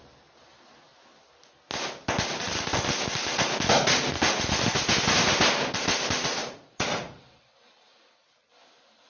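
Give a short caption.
Diwali firecrackers going off one after another.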